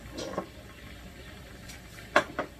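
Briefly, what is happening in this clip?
Cookware clatter at a gas stove.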